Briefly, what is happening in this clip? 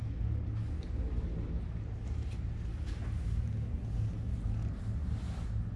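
Steady low rumble inside a PEAK 2 PEAK tricable gondola cabin as it travels along its cables, with faint scattered ticks over it.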